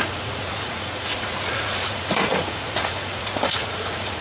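A few scattered light knocks and clicks of someone handling things and walking in a garage, the sharpest about halfway through and another a little later, over a faint steady low hum.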